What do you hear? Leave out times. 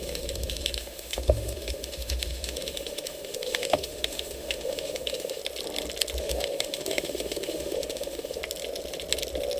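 Underwater sound heard through a camera housing: a muffled, wavering wash of water with frequent dull low thuds and scattered sharp clicks.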